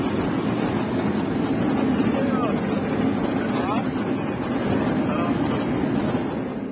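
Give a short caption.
Jet airliner heard inside the cabin from a window seat.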